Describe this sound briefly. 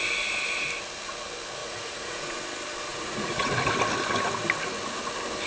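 Scuba diver breathing through a regulator underwater.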